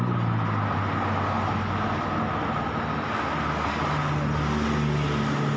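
Steady road traffic: passing vehicles' engines humming and shifting in pitch over a constant wash of traffic noise.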